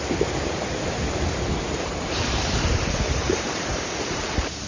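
Steady rush of a fast mountain stream pouring over rocks, with wind buffeting the microphone. A single short knock near the end.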